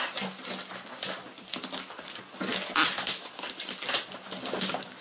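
Homemade borax slime being kneaded and pressed by hand, giving off irregular wet clicks and pops, the loudest about two and a half seconds in.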